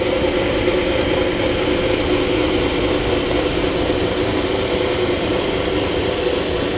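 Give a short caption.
Bambu Lab A1 3D printer running a print: its stepper motors moving the print head and bed, together with its fans, make a steady mechanical whir and buzz.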